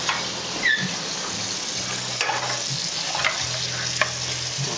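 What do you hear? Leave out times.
Hot oil sizzling steadily in a pan, with scattered sharp crackles and pops.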